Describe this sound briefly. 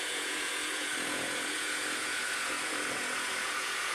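Cordless jigsaw running steadily as its blade cuts a curve through a thin panel, an even, unbroken hiss.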